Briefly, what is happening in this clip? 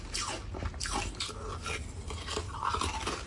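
Ice dusted with matcha powder being bitten and chewed: continuous rapid crunching, many short cracks close together.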